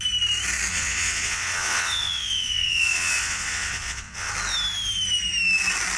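Recording of a complete firework: a high-pitched whistling firework that starts suddenly, giving two long whistles, each falling slowly in pitch over about three seconds, over a crackling hiss, with a brief gap about four seconds in. It is the kind of high-pitched firework noise that most upsets a noise-phobic dog.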